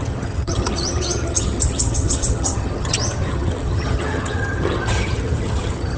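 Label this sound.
pouring water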